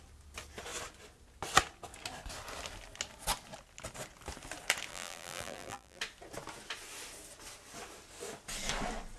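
Cardboard box being opened and handled close to the microphone, its paper-shred filling crinkling and rustling, with sharp clicks and tearing sounds throughout. The handling is loudest about a second before the end.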